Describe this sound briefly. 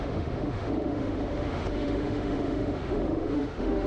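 KTM 690 Enduro R's single-cylinder four-stroke engine running at a steady, low-pitched pull. It has brief dips in level and a few knocks scattered through.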